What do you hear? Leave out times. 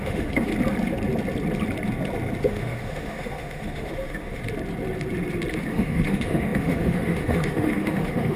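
Underwater noise picked up through a GoPro's waterproof housing: a steady muffled rush and gurgle of water that swells and eases slowly.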